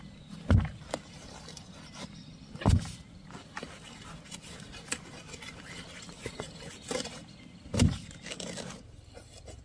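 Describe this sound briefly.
Metal digging bar jabbed down into dry, hard soil around a wooden stake: about six heavy strikes at uneven intervals, with scraping and rustling of soil and twigs between them.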